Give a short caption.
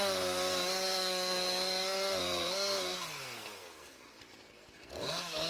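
Two-stroke chainsaw idling.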